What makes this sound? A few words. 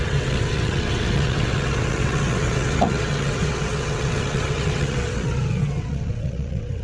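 SUV engine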